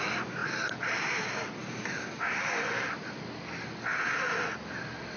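A child blowing hard on a dandelion seed head: five short breathy puffs about a second and a half apart. A sharp click sounds about half a second in.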